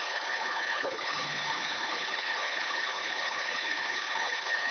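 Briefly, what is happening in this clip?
Drilling machine running a twist drill through a metal eccentric sheave, boring an undersize 9 mm hole that will be opened out to 10 mm later.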